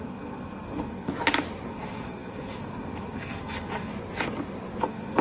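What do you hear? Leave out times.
Wooden puzzle pieces clicking and knocking against a wooden peg puzzle board as they are handled and fitted into their slots: a few scattered light taps.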